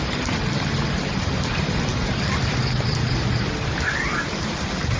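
Rain falling, a faint steady hiss with scattered single drops ticking.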